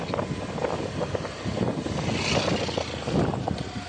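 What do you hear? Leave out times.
Wind buffeting the microphone on a moving motorbike, in irregular gusts, with the bike's running noise underneath.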